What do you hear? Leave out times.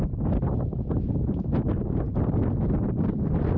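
Wind blowing across the camera microphone on a high open-air observation deck: a loud, steady rumble.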